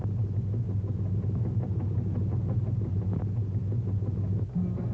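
A ship's engine running with a low, steady throb, dipping briefly about four seconds in.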